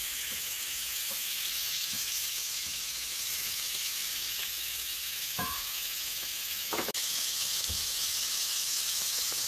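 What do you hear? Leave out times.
Squirrel pieces searing in butter and olive oil in a hot cast-iron skillet: a steady sizzle, with a few faint clicks.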